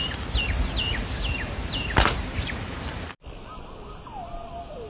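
A small bird chirping in quick, high, falling notes, then a single sharp snap about two seconds in: a flat-band slingshot being shot. After it, a few lower falling calls.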